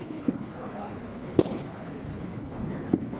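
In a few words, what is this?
tennis rally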